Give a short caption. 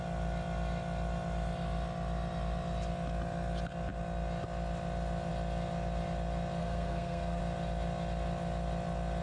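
An engine running steadily with an even low throb, its pitch unchanging throughout.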